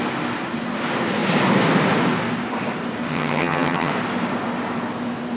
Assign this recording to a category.
Soundscapes > Urban